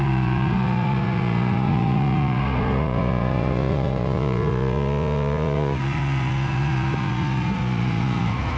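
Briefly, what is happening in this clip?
Ducati superbike engine at high revs on a fast lap, climbing in pitch and dropping sharply at each upshift, several times over.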